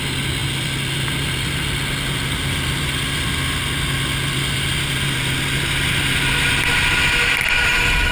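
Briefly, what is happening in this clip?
Helicopter in flight.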